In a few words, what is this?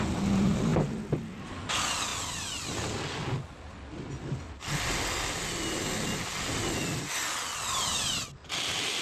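jigsaw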